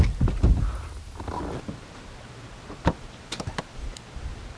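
Thumps and knocks of a bass boat's deck hatch lid, the livewell cover, being handled as a fish is put in, loudest just after the start. A few sharp clicks follow about three seconds in.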